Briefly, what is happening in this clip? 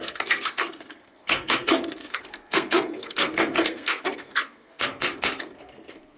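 Hammer striking a chisel against brick, cutting a channel in a brick wall for electrical wiring: sharp blows in short groups with pauses between.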